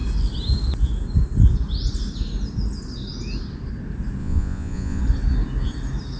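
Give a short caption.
Birds chirping and singing in the background over a low steady rumble. A few dull knocks come from the canvas and its wooden corner wedges being handled on a wooden table.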